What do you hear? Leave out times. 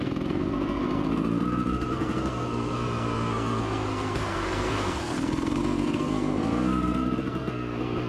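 Motorcycle engine being ridden hard, its pitch climbing and dropping again and again as the throttle is opened and rolled off through the gears.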